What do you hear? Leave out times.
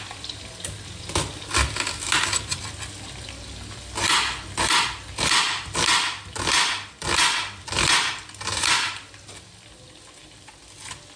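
Chef's knife chopping red onion and peppers on a hard cutting board.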